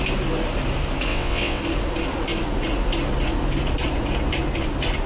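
Brass tap spindle (headgear) being screwed by hand into a wall tap's body: light metal clicks at irregular spacing, several a second.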